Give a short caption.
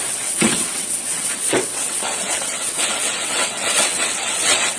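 Rustling and rubbing of things being handled.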